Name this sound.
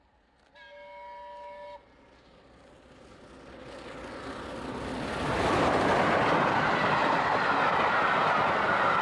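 steam train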